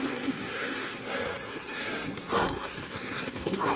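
Mountain bike riding over a dirt singletrack trail: tyre noise and the bike rattling over bumps and roots, with a louder knock about two and a half seconds in and another near the end.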